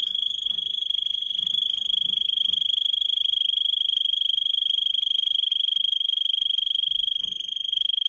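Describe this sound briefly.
Domestic canary singing.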